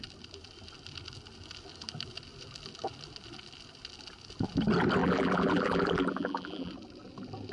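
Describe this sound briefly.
A scuba diver's breathing heard underwater.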